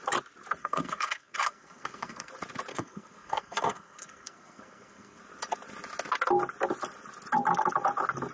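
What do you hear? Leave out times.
Metal hand tools and parts clinking and clattering against an engine during hand work, an irregular run of sharp clicks and clanks with short pauses between clusters.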